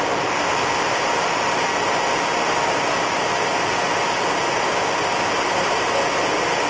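Steady, loud rushing machinery noise with faint high whining tones, like large fans or blowers running.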